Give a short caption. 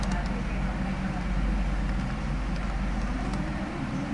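Steady low hum under a background noise, with a few faint scattered clicks.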